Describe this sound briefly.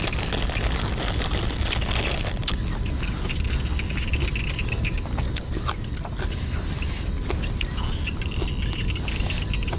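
Close-up chewing of raw food and crunchy vegetables, with scattered crisp clicks. Behind it is a steady low rumble and a pulsing chirr of frogs and insects from the rice field, which fades in and out.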